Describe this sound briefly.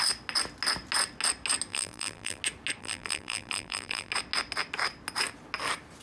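Obsidian biface being knapped.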